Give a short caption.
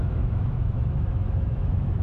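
Loud, steady rumble of road and traffic noise heard from a vehicle riding through city streets.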